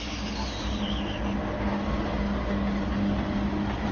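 Two GE AC4400CW diesel-electric locomotives passing close by, their 16-cylinder GE FDL diesel engines running with a steady low drone. There is a brief high hiss in the first second or so.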